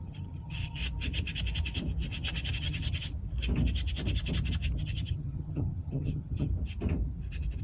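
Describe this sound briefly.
Paintbrush dragged on its side across medium-grain watercolour paper, its bristles faintly scratching over the paper's grain.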